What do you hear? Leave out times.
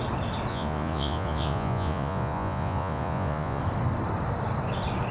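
Small wood fire crackling with scattered sharp pops, while a bird chirps in quick repeated runs in the background.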